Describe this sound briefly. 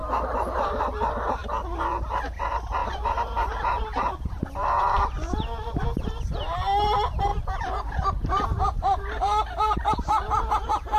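A flock of farmyard chickens clucking and calling, many short calls overlapping without a break.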